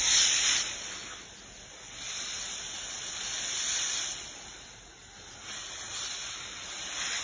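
Garden hose spraying water onto soil and plants: a steady hiss that swells and fades several times as the stream is moved about.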